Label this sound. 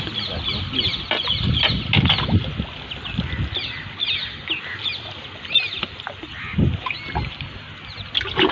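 birds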